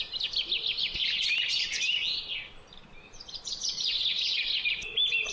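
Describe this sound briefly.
Birds singing: a continuous run of rapid trilled phrases and high chirps, one after another with short breaks between them.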